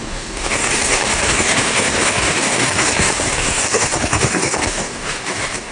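Dry forest leaf litter being shaken through a cloth-sided soil sieve: a fast, even rattling of leaf fragments in the sieve, about six shakes a second. It starts just under a second in and stops about a second before the end.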